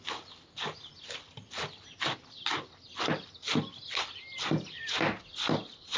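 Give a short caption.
Chickens clucking and small birds chirping.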